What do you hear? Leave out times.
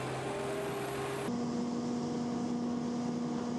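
Industrial tree-stump shredders running, a steady machine hum with a high whine over it.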